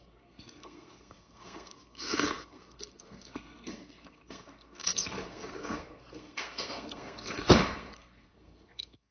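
A person eating close to the microphone: chewing and biting, with three loud noisy bursts about two, five and seven and a half seconds in.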